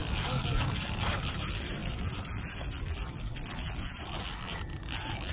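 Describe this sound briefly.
A hooked fish thrashing and splashing at the surface beside a kayak.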